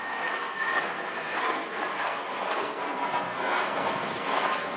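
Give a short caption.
Twin-engine jet airliner climbing out after takeoff and passing overhead: steady jet engine noise that builds in loudness, with a high engine whine that slowly drops in pitch as it goes by.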